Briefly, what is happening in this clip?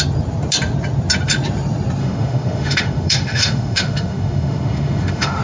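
Irregular sharp metallic clinks of clutch pressure-plate bolts being handled and fitted by hand against the flywheel, over a low steady hum.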